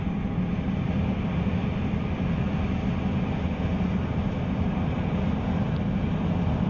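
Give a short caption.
John Deere S660 combine harvesting soybeans: a steady drone of the engine and the threshing machinery running under load.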